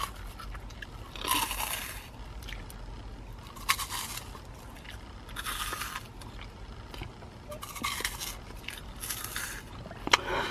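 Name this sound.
snack crunching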